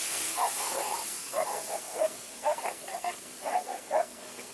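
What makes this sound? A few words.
dog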